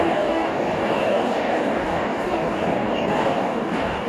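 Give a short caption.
Metrowagonmash 81-765 "Moscow" metro train heard from inside the car while running between stations: a loud, steady rumble of wheels on rail with a faint high whine.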